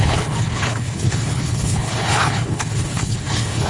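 Hands squeezing and crumbling a damp, gritty sand mix: irregular crunches and gritty rustles, the loudest about two and a half seconds in, over a steady low rumble.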